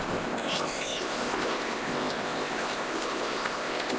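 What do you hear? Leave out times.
Swollen creek water rushing steadily over a riffle, running high after rain.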